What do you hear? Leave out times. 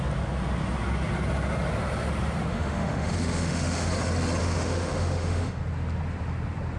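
Road traffic: diesel semi trucks and cars driving by, with a continuous low engine rumble.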